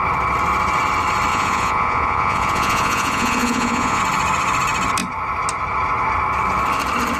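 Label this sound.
wood lathe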